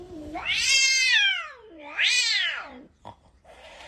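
Tabby cat yowling twice in long drawn-out calls that rise and then fall in pitch, then hissing near the end: the sounds of an irritated cat protesting at being held.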